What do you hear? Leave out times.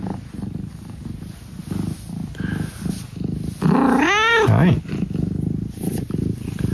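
Domestic cat purring steadily while being stroked, a low continuous rumble.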